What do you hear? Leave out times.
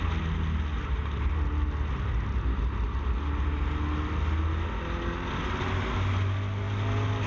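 Street stock Camaro race car engine heard from inside the car at racing speed.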